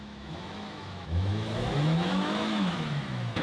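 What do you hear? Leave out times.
Subaru Justy G3X's 1.3-litre 16-valve four-cylinder engine as the car pulls slowly forward.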